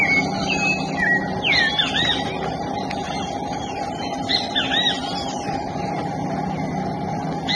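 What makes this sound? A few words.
bird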